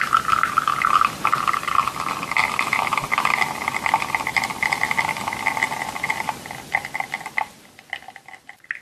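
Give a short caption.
Espresso machine pulling a shot through a bottomless portafilter: espresso spluttering and streaming into the cup over a steady whine.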